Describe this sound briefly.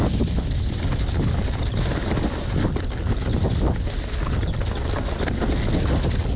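Rumble and rattle of a downhill mountain bike running fast over a rough dirt trail, with wind rushing over the GoPro's microphone and irregular knocks as the bike hits bumps.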